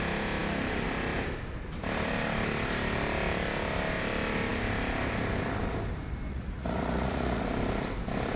New Taipei City, Taiwan - The construction of a building site